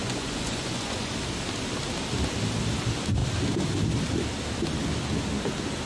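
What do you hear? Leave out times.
Wind buffeting an outdoor microphone: a low, uneven rumble with gusts.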